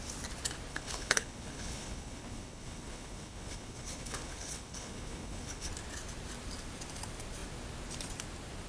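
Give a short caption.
A small sheet of origami paper being folded and creased by hand.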